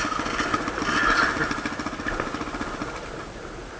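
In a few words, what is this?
motorcycle engine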